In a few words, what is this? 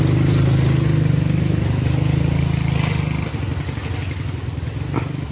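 engine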